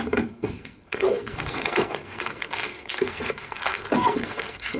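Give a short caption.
A pet red fox moving about in an empty bathtub: scattered knocks and scrapes.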